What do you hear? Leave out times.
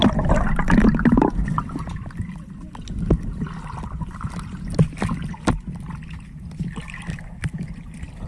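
Water heard through a camera held underwater.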